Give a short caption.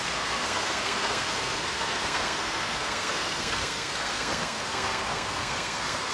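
Hardraw Force, a single-drop waterfall of about 100 feet, falling into its plunge pool: a steady, loud rush of water.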